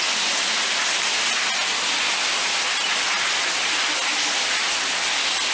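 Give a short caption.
Steady rain falling: an even hiss of drops, dotted with many small ticks.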